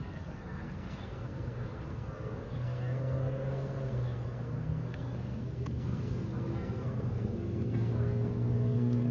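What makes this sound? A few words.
engine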